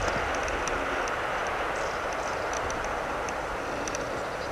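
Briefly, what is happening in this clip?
Distant rumble of a passing vehicle slowly fading away.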